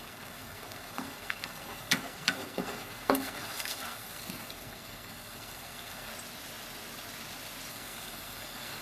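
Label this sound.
frying food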